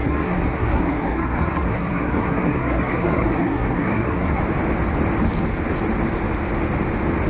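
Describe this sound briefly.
BMW 740d's straight-six diesel pulling under full acceleration, heard from inside the cabin.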